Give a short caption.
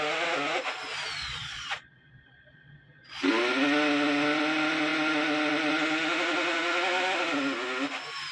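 Hand-held electric drill boring into an aluminium sheet.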